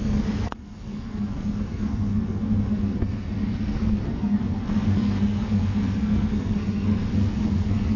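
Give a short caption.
Wind buffeting the microphone of a camera on a moving bicycle, mixed with traffic and tyre hiss on a rain-soaked road.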